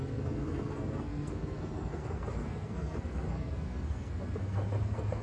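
Road traffic driving past: car and pickup truck engines and tyres as a steady low rumble. A deeper engine tone swells near the end as a van and a pickup cross.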